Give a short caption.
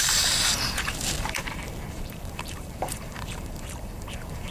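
A cast with a baitcasting rod and reel from a boat.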